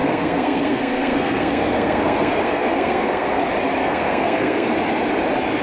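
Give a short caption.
ET22-class electric locomotive hauling a freight train of open-top wagons past.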